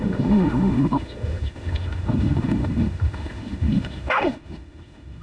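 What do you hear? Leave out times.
Several dogs eating from one shared bowl: chewing and lapping, with low growls coming and going between them.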